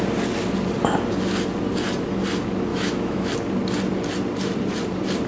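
A damp paper towel rubbed over a salted squirrel hide, wiping off the leftover salt in short repeated strokes, about three a second, over a steady low hum.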